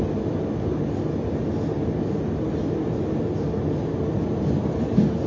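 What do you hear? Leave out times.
Steady running rumble of a Transilien line N electric commuter train heard from inside the carriage.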